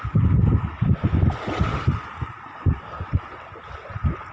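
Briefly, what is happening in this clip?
Small sea waves lapping and washing onto a sandy shore, with wind buffeting the microphone in irregular low thumps.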